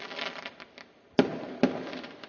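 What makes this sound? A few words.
fireworks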